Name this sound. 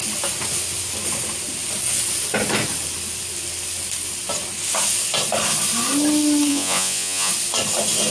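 food processor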